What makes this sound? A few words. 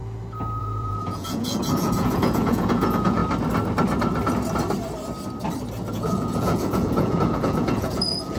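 excavator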